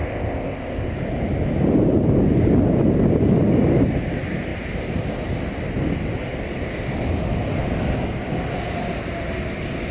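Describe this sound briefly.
Wind buffeting the microphone of a helmet-mounted GoPro on a moving bicycle: a steady low rumble that swells louder several times.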